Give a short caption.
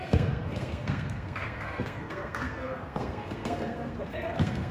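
A futsal ball being kicked and bouncing on a gymnasium floor, a series of sharp thuds.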